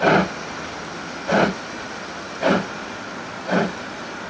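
Steam locomotive 41241, an Ivatt 2-6-2 tank engine, working a train at slow speed. Four loud exhaust chuffs come about a second apart and quicken slightly as it gets going, with a steady hiss between them.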